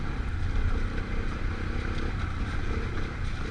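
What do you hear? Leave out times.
Off-road motorcycle engine running under changing throttle while riding a rough, rutted track, over a steady low rumble.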